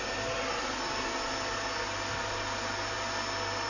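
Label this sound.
electric motor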